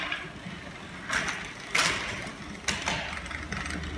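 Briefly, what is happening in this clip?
Playing cards set up as a domino chain toppling one after another: a fast, dense clicking patter that swells and fades in waves as each run of cards goes down.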